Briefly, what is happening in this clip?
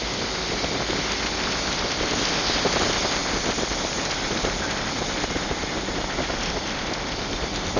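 Heavy rain and city street traffic: a steady hiss of rain and tyres on wet road.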